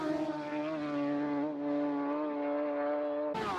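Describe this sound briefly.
Racing motorcycles passing flat out one after another, each high-revving engine note dropping in pitch as the bike goes by. The passes are cut together, so the sound changes abruptly several times.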